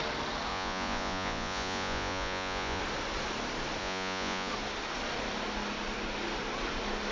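Twin Suzuki 300 hp V6 four-stroke outboards on a catamaran running at speed: a steady engine drone under a loud rush of spray and churned water.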